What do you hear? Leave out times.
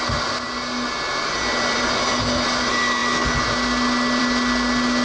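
Electric heat gun running steadily: a constant rush of blown air with a motor hum and a faint high whine. It is heating the inner race of a crankshaft bearing in a Vittorazi Moster crankcase half so the case will slide over the crankshaft.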